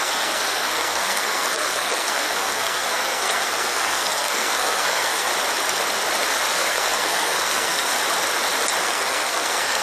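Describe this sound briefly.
Shallow creek water running steadily, an even rushing noise.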